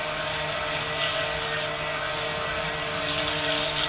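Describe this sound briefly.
Small electric motors of a miniature conveyor-belt grain-cleaning machine running steadily with a whine, over a constant hiss, with a few brief surges in the hiss.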